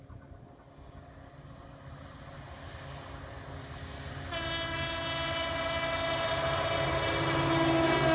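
Diesel locomotive hauling a passenger express approaching, its engine and wheels growing steadily louder. About halfway in, the horn starts one long blast that drops in pitch near the end as the locomotive passes.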